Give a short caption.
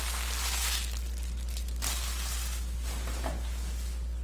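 Silver foil trading-card pack wrappers crinkling and tearing in irregular handfuls as packs of Topps Star Wars cards are ripped open and handled.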